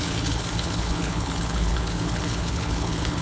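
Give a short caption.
Chopped onion sizzling in oil in an enamelled cast-iron pot.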